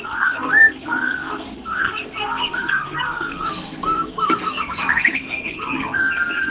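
White-rumped shama singing its breeding-season calls: a continuous run of short, varied whistled notes and chatters, with a quick rattling burst about four seconds in.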